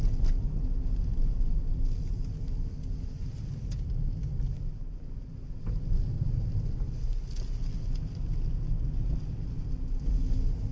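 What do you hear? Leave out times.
Inside a moving car's cabin: a steady low rumble of the engine and tyres on the road surface.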